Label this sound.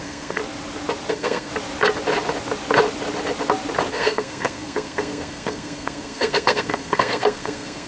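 focus ring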